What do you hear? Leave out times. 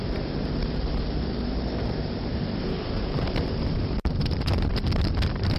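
Steady engine and road noise from a moving vehicle.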